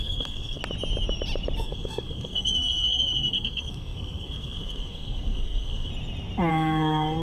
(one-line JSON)
{"title": "United States Minor Outlying Islands - Laysan albatross dancing ...", "date": "2012-03-16 19:14:00", "description": "Laysan albatross dancing ... Sand Island ... Midway Atoll ... open lavaliers on mini tripod ... back ground noise and windblast ...", "latitude": "28.22", "longitude": "-177.38", "altitude": "9", "timezone": "GMT+1"}